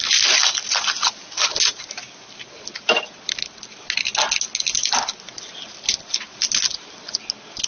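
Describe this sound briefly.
Dry, papery garlic skins crackling and tearing as a garlic bulb is broken into cloves and peeled by gloved hands, in irregular crinkly bursts.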